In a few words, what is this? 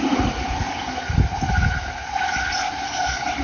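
train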